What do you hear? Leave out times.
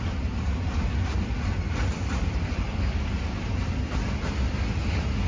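Container freight train's wagons rolling past at low speed: a steady low rumble of wheels on rail, with occasional faint clicks as the wheels cross rail joints and points.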